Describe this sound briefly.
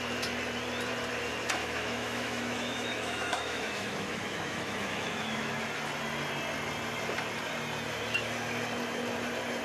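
Fishing boat's engine running with a steady low hum, its note shifting a few times, over a haze of sea and deck noise.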